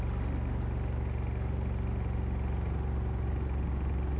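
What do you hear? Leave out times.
Mokai motorized kayak's engine running through a prototype ES-kape 2.0 muffler, a loud steady drone.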